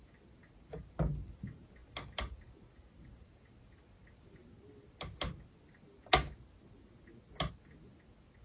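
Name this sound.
toggle switch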